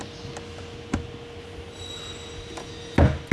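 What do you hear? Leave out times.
Rubber mallet tapping an aluminum brickmould cladding piece down onto a door frame's jamb cover.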